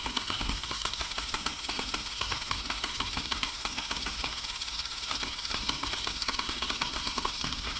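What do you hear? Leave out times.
3Shape TRIOS intraoral scanner wand running during a live scan in the mouth, with a steady, rapid mechanical rattle that holds even throughout.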